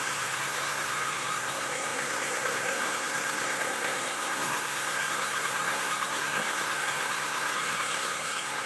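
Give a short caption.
Car engine idling steadily, heard close up in the open engine bay, with a steady hiss above the hum.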